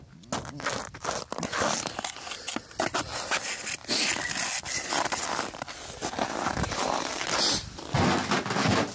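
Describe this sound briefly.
Split firewood being gathered and handled.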